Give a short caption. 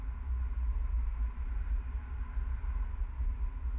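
Wind buffeting the camera microphone of a tandem paraglider in flight: a heavy low rumble that rises and falls unevenly.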